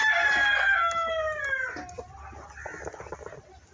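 Rooster crowing: one long call that holds, then falls in pitch and fades out about two seconds in.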